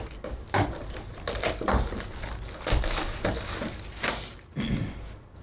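Plastic shrink wrap being torn and crumpled off a sealed box of trading cards: irregular crinkling and crackling that dies away near the end.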